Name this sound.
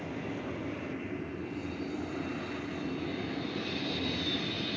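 jet engine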